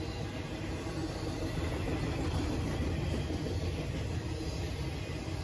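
Intermodal freight train's container well cars rolling past: a steady, loud rumble of steel wheels on the rails.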